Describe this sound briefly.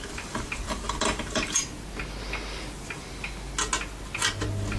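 Small metal screws and parts clicking and clinking against the sheet-metal case of a power supply as they are taken out and handled, in sharp, irregular clicks.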